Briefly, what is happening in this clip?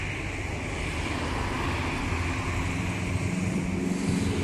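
Steady low rumble and hiss of outdoor background noise.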